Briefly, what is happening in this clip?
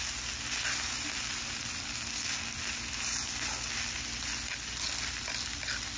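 Hot stone bibimbap sizzling in its heated stone bowl while a metal spoon stirs and scrapes the rice, with many short clicks of the spoon against the stone. The sizzle is the rice crisping into scorched rice against the hot bowl.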